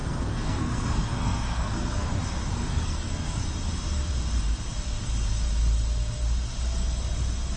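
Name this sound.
traffic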